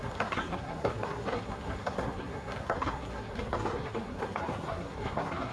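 A steady background din of low rumble with continual light clicks and clatter.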